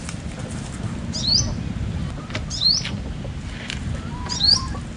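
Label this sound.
rooster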